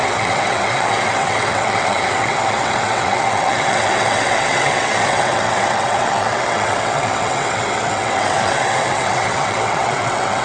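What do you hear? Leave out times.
Everyday handheld hair dryer running steadily on low heat: a constant rush of blown air with a faint steady whine.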